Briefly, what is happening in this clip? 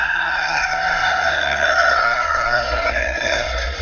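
Seagrave fire engine responding with its siren.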